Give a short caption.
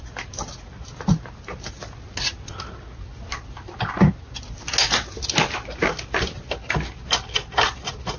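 Hand-assembly handling noises on a gaming chair's seat tilt mechanism: scattered small clicks and taps of plastic and metal parts as bolts are fitted and threaded by hand.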